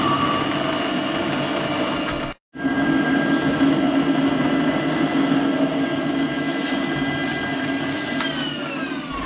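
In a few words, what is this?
metal lathe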